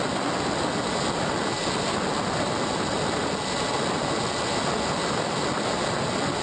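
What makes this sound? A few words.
RC aircraft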